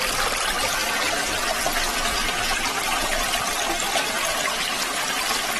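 Aquarium water trickling faintly and steadily.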